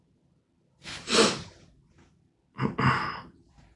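A man breathing out audibly twice into a close microphone, two short sigh-like breaths, the first about a second in and the second near three seconds in.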